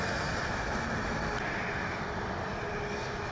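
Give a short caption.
Steady rumble of vehicle engines running, with road and traffic noise.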